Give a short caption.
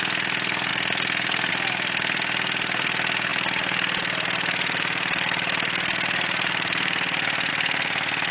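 Ford Taurus engine running with no oil in the pan, knocking from a failing connecting-rod bearing (rod knock).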